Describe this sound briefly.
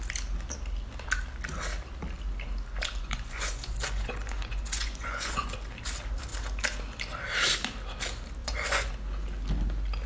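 Close-up eating sounds of raw marinated shrimp being bitten and chewed: many short, sharp crunches and clicks from the shells, over a steady low hum.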